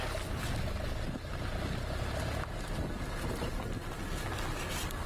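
Wind buffeting the microphone: a steady low rumble and rushing noise, with a few faint clicks.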